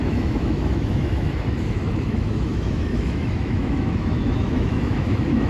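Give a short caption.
Freight train cars rolling past close by: a steady, heavy rumble of wheels on rail.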